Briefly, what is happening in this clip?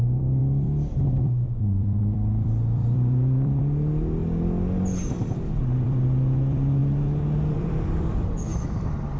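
Hyundai Veloster N's turbocharged 2.0-litre four-cylinder accelerating hard. Its pitch climbs, drops at an upshift and climbs again.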